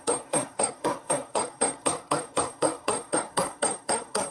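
Claw hammer tapping the steel nail of a cable clip into hard mortar: a steady run of light taps, about four a second, each with a short high ring. Many small taps are used instead of big hits because the mortar is hard and a heavy blow would bend the nail.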